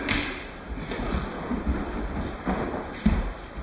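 Aikido ukes being thrown and taking falls on padded dojo mats: a series of dull thuds and scuffs of bodies and cotton uniforms hitting and rolling on the mat, the loudest thud about three seconds in.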